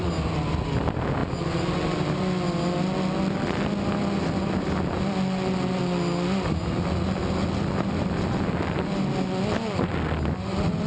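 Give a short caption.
DJI Phantom 1 quadcopter's four electric motors and propellers whining steadily, heard from the GoPro on its own frame over a constant hiss of propeller wash. The pitch wavers up and down now and then as the motor speeds change in flight.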